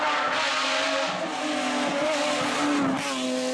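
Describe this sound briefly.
Naturally aspirated Nissan VQ35 3.5-litre V6 race engine of a Renault Megane Trophy running hard at high revs.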